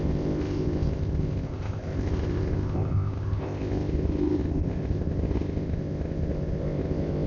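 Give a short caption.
ATV (quad bike) engine running steadily while the machine is ridden along a trail.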